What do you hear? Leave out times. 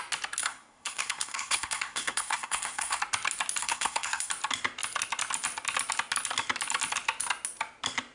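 Continuous fast typing on a Royal Kludge RK G68 mechanical keyboard with clicky Gateron Blue switches: a dense run of sharp key clicks, broken by several short pauses.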